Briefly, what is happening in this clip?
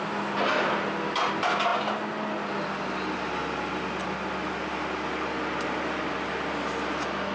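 Hand tools clinking and clanking on the steel front steering knuckle of a 2001 Dodge Dakota.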